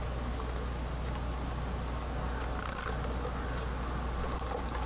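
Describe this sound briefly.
House finch fledglings moving about inside a wooden nest box: light scratching and tapping of claws and wings on the wood and loose seed.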